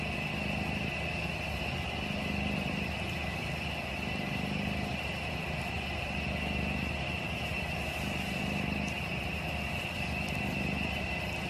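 Cat purring: a faint low rumble that swells and eases in even cycles about every second and a half, with a thin steady high whine behind it.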